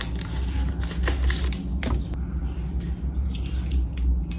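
A paper tea-bag sachet being torn open and handled, a run of irregular crinkles and sharp clicks over a steady low hum.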